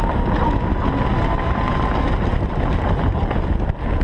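Golf cart driving along: a steady rumble of the cart and its tyres with wind buffeting the microphone, and a thin high whine held at one pitch, briefly dipping twice near the end.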